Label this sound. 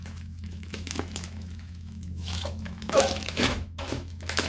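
slime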